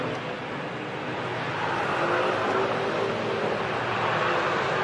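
Steady background rush of road traffic, with a motor vehicle running by that swells a little about one and a half seconds in.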